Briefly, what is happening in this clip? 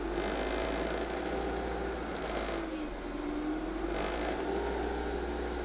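A vehicle's motor whining, its pitch climbing and dipping several times, over a steady rumble.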